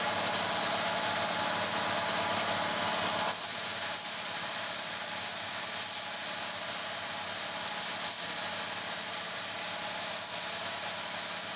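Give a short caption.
Compressed-air spray gun hissing steadily as it sprays lacquer sealer onto a wooden door, with a steady machine hum underneath.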